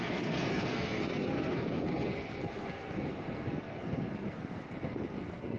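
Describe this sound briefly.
GMC pickup truck towing an Airstream travel trailer, driving on pavement.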